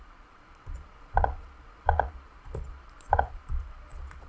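Computer mouse clicking: several separate sharp clicks at irregular intervals, as faces are selected in a 3D modelling program.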